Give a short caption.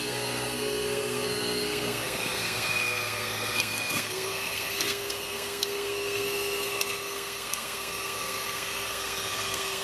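Battery-powered hydraulic rescue ram running with a steady motor whine as it pushes a car's dashboard up and forward.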